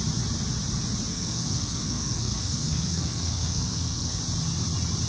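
Steady high-pitched drone of an insect chorus in grassland, with a low outdoor rumble beneath; a faint low steady hum joins about halfway through.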